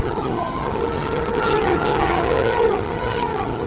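Indy cars' turbocharged V8 engines passing one after another: several overlapping engine notes that fall in pitch as the cars go by, one held for a second or so before it drops.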